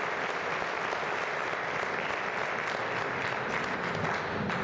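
Audience applauding: many hands clapping together, starting to fade right at the end.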